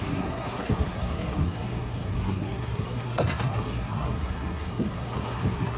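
Swollen, fast-flowing floodwater rushing past boats and docks after heavy rain: a steady rush with a low rumble and a single knock a little past halfway.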